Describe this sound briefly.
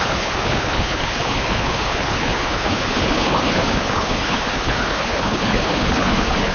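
Small ocean waves breaking and washing up a sandy shore.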